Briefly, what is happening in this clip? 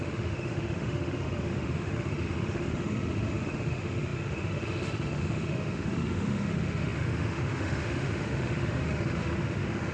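Motorcycle and street-traffic engine noise in slow, congested traffic.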